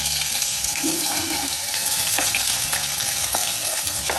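Chopped onions sizzling in hot oil in a frying pan with a steady hiss, stirred with a wooden spoon that knocks sharply a few times.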